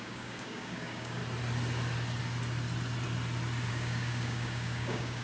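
Microwave oven running: a steady low hum, growing louder about a second in and dropping back near the end.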